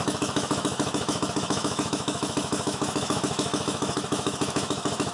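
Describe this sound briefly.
Briggs & Stratton 5 hp single-cylinder flathead engine running with an even, rapid firing beat.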